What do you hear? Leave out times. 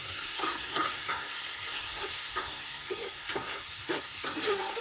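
Chopped tomatoes with chilli and salt sizzling in hot oil in a metal pot, stirred with a spoon that scrapes and knocks against the pot again and again.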